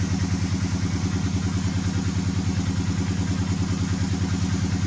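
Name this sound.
engine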